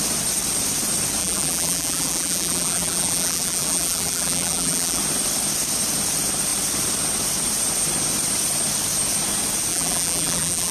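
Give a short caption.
Turbine air-ambulance helicopter running on the ground with its main rotor turning. The rotor and engine noise is steady, with a constant high whine over it.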